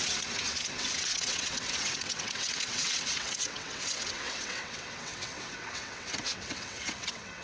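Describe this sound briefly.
Tail end of a long Union Pacific freight train rolling over a road crossing, heard from inside a car.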